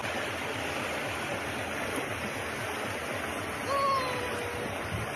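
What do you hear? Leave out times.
River water rushing over rocks in shallow rapids, a steady wash of noise.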